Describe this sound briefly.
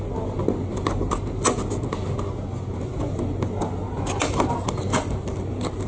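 Thin clear plastic food container clicking and crackling under the fingers as a piece of kuih lapis is pulled out of it: scattered sharp clicks.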